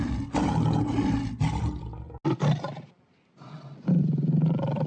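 Lion roaring: a long roar, a brief break about three seconds in, then a second roar that cuts off suddenly near the end.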